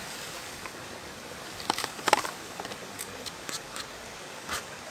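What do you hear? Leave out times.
Cooking utensils on a small metal camp pot.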